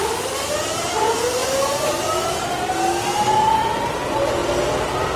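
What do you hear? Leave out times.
Kintetsu 3200 series train's early Mitsubishi GTO-VVVF inverter. First a falling whine of several tones as the train brakes. After a brief break, a steady tone gives way to a stepped, rising whine as the train pulls away.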